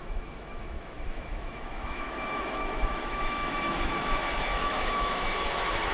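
Four-engined Airbus A380 jet climbing out after takeoff and passing overhead: engine noise swelling and growing brighter as it comes close, with high whining tones that slowly fall in pitch.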